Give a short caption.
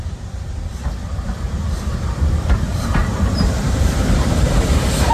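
Steam locomotive running tender-first with its train of coaches, drawing closer and passing.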